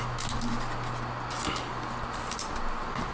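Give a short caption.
Baseball trading cards being handled: scattered light clicks, taps and rustles of card stock and plastic between the fingers, over a steady low electrical hum.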